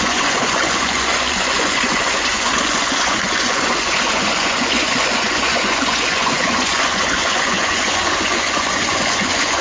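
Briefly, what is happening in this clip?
Jet fountain's water splashing back into a shallow concrete basin and spilling over the basin's edge: a steady rush and splash.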